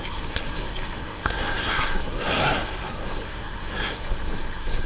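A few faint computer keyboard keystrokes and then a single mouse click near the end, over a steady microphone hiss. A couple of soft breaths fall in the middle.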